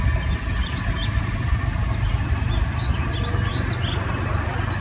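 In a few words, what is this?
bird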